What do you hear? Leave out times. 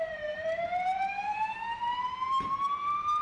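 Two fire engine sirens sounding at once.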